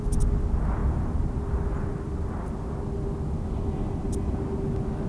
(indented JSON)
{
  "title": "Lacey Ln, Olancha, CA, USA - Owens Lake Ambience: Planes, Insects, Traffic",
  "date": "2014-09-14 13:00:00",
  "description": "Metabolic Studio Sonic Division Archives:\nOwens Lake Ambience. Sounds of low flying aircraft, insects and traffic from Highway 395. Recorded on Zoom H4N",
  "latitude": "36.29",
  "longitude": "-118.02",
  "altitude": "1118",
  "timezone": "America/Los_Angeles"
}